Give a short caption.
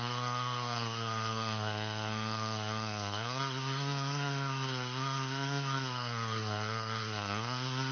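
Homelite C-5 two-stroke chainsaw at full throttle cutting through a thick log, its pitch dipping and recovering again and again under load.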